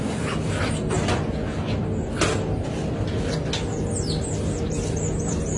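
A group of otters squeaking and chirping: many short, high calls that fall in pitch, coming thick in the second half, over a steady rustling noise with a few sharp clicks.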